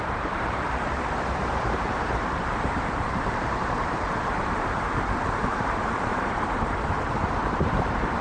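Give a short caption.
City street traffic noise, a steady rushing haze that grows gradually louder.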